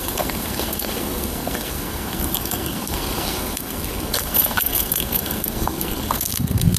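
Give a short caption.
Metal ID tags on a chocolate Labrador's collar jingling in irregular bursts as the dog noses and digs in snow.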